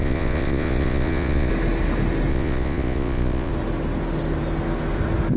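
Level crossing warning sounding as the road lights change to flashing red: a steady tone. Wind buffets the microphone with loud gusts near the end.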